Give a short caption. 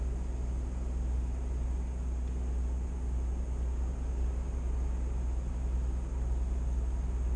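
Articulated lorry's diesel engine and road noise heard from inside the cab: a steady low rumble with a constant hum, the truck crawling in traffic.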